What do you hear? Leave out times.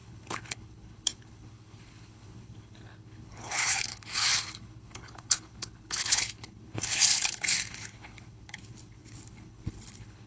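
Small plastic topping containers being handled with sharp clicks and taps.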